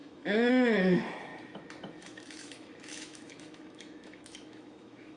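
A short wordless vocal sound from a woman, rising and falling in pitch, then a black plastic fork clicking and scraping in a clear plastic side container.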